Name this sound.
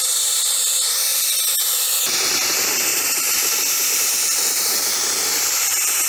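powder coating gun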